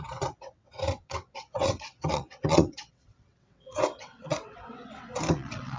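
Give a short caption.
Large tailoring shears cutting through two layers of cloth to shape a sleeve: a quick series of short snips.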